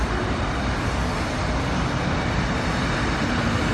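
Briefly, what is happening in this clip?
Electric multiple-unit commuter train running along the track past a platform.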